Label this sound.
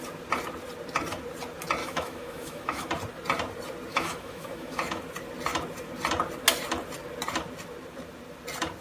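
spatula stirring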